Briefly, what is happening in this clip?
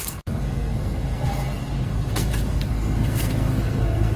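A small shovel scraping and knocking in a plastic tub as a cement and sand mix is stirred, in irregular strokes. Under it runs a steady low motor hum, like an engine running.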